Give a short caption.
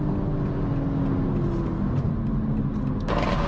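BMW M4 G82's twin-turbo inline-six engine running on the move.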